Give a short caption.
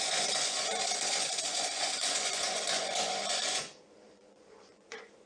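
Electric arc welding on aluminium.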